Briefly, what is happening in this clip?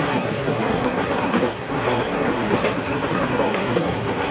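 KiHa 120 diesel railcar running at speed, heard from the cab: a steady diesel engine and running-gear drone, with the wheels clicking now and then over rail joints.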